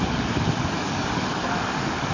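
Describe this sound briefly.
Ocean surf washing steadily, with wind rumbling on the microphone.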